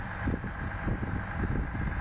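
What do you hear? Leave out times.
Diesel engine of a Volvo timber lorry running under load, driving the hydraulics of its Loglift crane as it loads logs. A higher whine rises and falls in stretches as the crane works.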